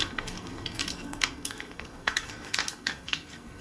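Irregular sharp crunches of hard, spicy-coated peanuts being bitten and chewed.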